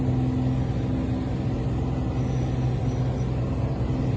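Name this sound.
aircraft engine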